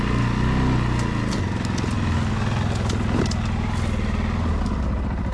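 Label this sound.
ATV engine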